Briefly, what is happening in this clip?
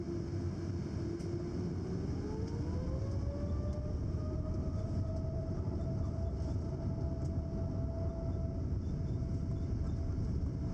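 Jet engine and cabin noise inside a Boeing 787-8 Dreamliner during take-off: a steady rumble and hiss.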